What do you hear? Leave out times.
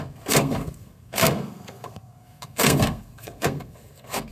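Clicks, knocks and rattles of a Dell desktop tower's sheet-metal case and plastic drive caddy being handled.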